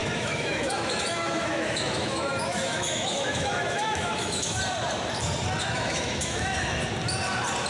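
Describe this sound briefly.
Basketball dribbled on a hardwood court, with the bounces echoing in a large gym over continuous crowd voices.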